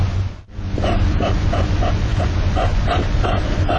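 European hedgehogs huffing in quick, rhythmic snorts, about three a second, starting about a second in after a brief dropout. This is the loud snorting of the hedgehog courtship 'carousel', in which the male circles the female. A steady low hum runs underneath.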